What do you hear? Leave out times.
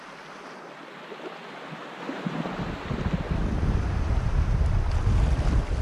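Wind buffeting the microphone over small waves washing onto the beach.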